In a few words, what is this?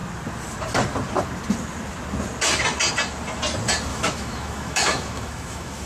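scaffolding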